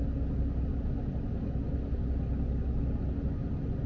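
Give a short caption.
Diesel railcar of the Akita Nairiku Jukan Railway running along the line, heard from inside the cabin: a steady low engine drone and rumble.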